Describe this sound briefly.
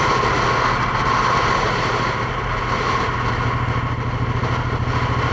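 A vehicle running steadily: a low engine hum that shifts in pitch a couple of times, over a constant whine and a noisy hiss.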